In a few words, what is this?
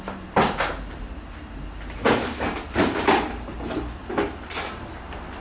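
hairspray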